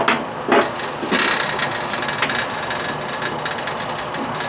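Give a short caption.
Hands working wiring and a plug connector in an aluminium diamond-plate battery box.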